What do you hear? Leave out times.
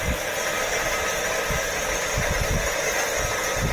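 Steady whirring background noise from a running machine, with a few soft low thumps scattered through it.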